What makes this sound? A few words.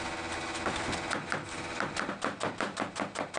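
knife chopping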